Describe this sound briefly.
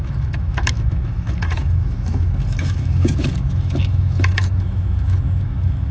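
Scattered light metallic clinks and clicks of tools and wiring being handled during a wiring repair, over a steady low hum.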